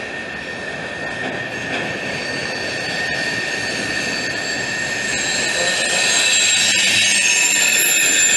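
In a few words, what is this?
freight train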